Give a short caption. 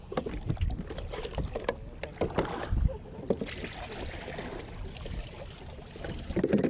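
Irregular clicks, knocks and rustles of squid-fishing gear (rod, spinning reel and line) being handled in a small wooden boat, over a low steady rumble of wind on the microphone.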